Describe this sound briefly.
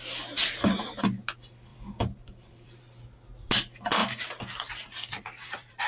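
Bone folder rubbed firmly along the creases of folded cardstock: dry scraping strokes in two long stretches, with a few sharp clicks and taps of the card and tool.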